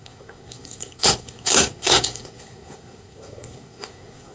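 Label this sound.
green chilli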